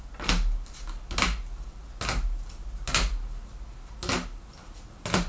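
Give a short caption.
Trading cards being handled and sorted by hand, each one set down or flicked onto the table.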